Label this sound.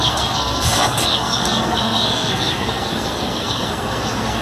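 outdoor ambience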